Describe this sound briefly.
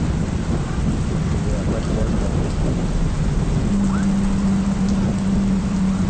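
Rain and a heavy low wind rumble on the microphone of a camera riding along on an e-bike in a rainstorm.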